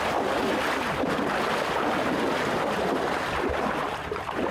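Water splashing and sloshing steadily as a hunter wades through knee-deep floodwater in waders.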